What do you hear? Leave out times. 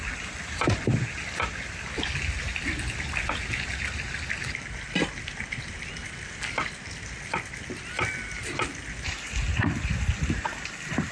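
Food being prepared with kitchen utensils.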